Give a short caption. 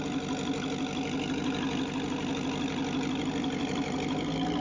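Ford hot rod's V8 engine idling loudly through its exhaust, its note rising briefly a few times.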